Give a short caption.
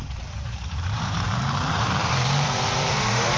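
Car engine over a low rumble.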